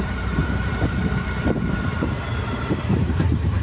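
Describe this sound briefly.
City road traffic heard from a moving auto rickshaw: steady engine rumble from the rickshaw and the vehicles around it, swelling now and then.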